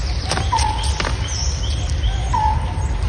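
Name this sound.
animal call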